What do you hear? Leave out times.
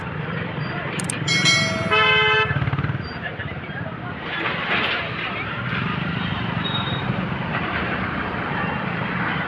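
Busy street traffic: motorcycle and rickshaw engines running, with voices in the crowd.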